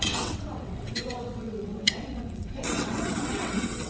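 Someone slurping spicy mixed noodles eaten with chopsticks, a wet sucking noise that sets in past the middle and keeps going. A single sharp click comes about two seconds in, and voices talk in the background earlier on.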